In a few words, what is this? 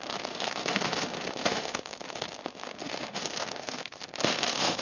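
handling noise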